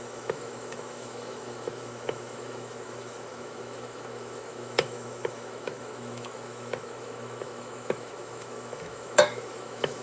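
Wooden spoon knocking and scraping against a stainless-steel pot of melting butter: about a dozen sharp, irregular taps, the loudest about nine and a half seconds in. A steady low buzz from the electric hob runs underneath.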